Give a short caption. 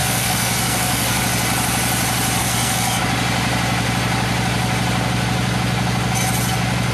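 Sawmill band saw running with a steady low drone while a coconut-wood plank is fed through the blade. A high hiss of the cut comes and goes in stretches.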